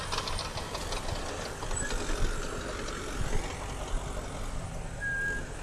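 Diesel engine of a CAT crawler dozer running steadily with a low rumble.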